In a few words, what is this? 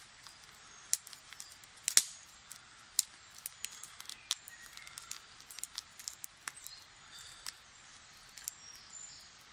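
bramble stem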